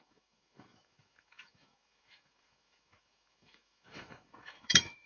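Porcelain lantern and its battery base being handled: near silence with faint light clicks, then a single sharp knock of ceramic with a brief ring about four and a half seconds in.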